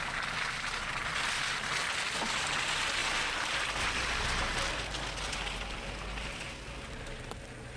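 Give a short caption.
Suzuki Jimny driving in rain.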